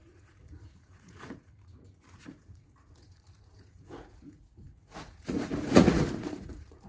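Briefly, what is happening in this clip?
A cat brushing close against the microphone: scattered rustles and bumps of fur.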